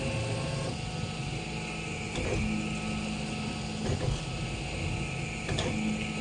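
Prusa i3-style 3D printer printing: its stepper motors whine at steady pitches that change every second or two as the print head moves, over a steady hum. The sound cuts off suddenly near the end.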